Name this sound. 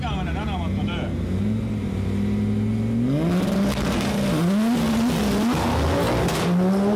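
race car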